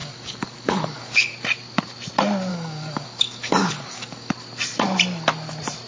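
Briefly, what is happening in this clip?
Tennis ball struck by rackets in a steady rally on a hard court.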